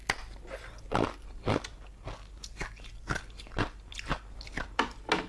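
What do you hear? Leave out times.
Biting and chewing hollow ice close to the microphone: a run of sharp crunches and cracks.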